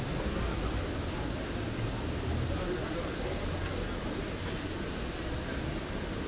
Pl. des Terreaux, Lyon, France - Place des Terreaux
Lace des Terreaux la fontaine les passants...
30 September, 13:10